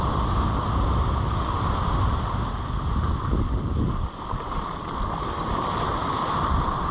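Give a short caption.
Shallow surf foaming and washing in and out on a sandy beach, with wind buffeting the microphone. A steady, loud rush of water and wind.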